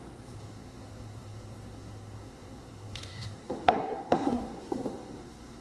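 A steady low hum that cuts off about three and a half seconds in, then several clunks and clicks as a DI box and its cable jacks are handled and plugged in.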